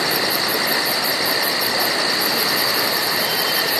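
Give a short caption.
Steady ambient background: an even hiss with two high, unchanging tones running through it.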